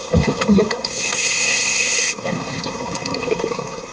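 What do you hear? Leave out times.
Scuba regulator exhaust bubbles recorded underwater.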